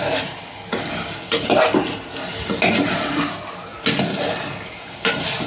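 Spoon stirring chicken and masala in a pressure cooker, knocking and scraping against the pot's side five times, about once every second and a quarter, over the sizzle of the frying masala.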